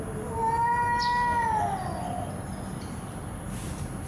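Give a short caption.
Cats yowling at each other in a hostile standoff: long, wavering caterwauls that rise and fall in pitch, in about five bouts.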